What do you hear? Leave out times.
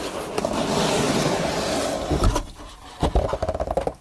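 Cardboard box being opened by hand: the cardboard tears, scrapes and slides.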